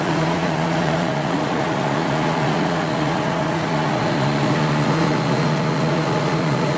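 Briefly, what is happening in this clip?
1995 Sharp 10,500 BTU window air conditioner running, its Matsushita compressor humming steadily under the fan motor, which runs on newly replaced bearings, and the hiss of refrigerant moving through the lines.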